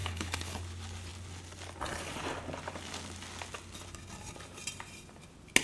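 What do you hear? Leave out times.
Reformed Spri gym chalk being crushed and crumbled between gloved fingers: irregular dry crunches and crackles as the blocks break, with powder spilling. The blocks set softer than expected, so it crumbles more than it snaps.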